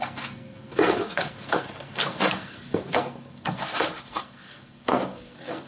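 Handling noise at a wooden workbench: a box-folding fixture being knocked and set down on the bench top and corrugated cardboard blanks being moved about, making a string of irregular knocks, taps and scrapes. The loudest knocks come about a second in and about five seconds in.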